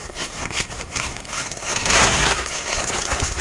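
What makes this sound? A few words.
plastic bag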